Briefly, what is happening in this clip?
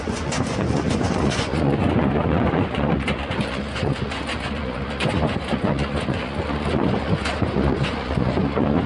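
A state-transport bus running at speed, heard from inside: steady engine, road and wind noise with frequent sharp knocks and rattles.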